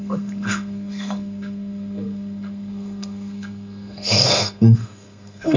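A steady low electrical hum with a few faint clicks. Past the middle comes a brief burst of rustling, and near the end a louder rustle with a short voice sound mixed in.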